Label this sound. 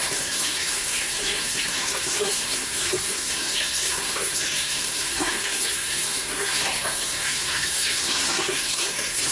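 water tap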